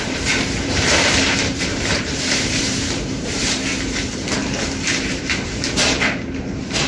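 Thin plastic sheeting crinkling and rustling in irregular bursts as it is handled and pressed up against a ceiling. A faint steady hum runs underneath.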